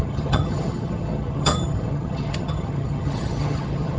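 Small loose metal parts, a nut and threaded fittings from a saw handle, clinking as they are set down on a steel block. One ringing clink comes a little before halfway, with lighter taps about half a second in and after it, over a low steady hum.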